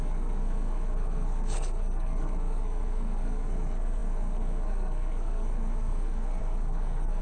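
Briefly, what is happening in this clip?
Semi truck's diesel engine idling steadily, heard inside the cab.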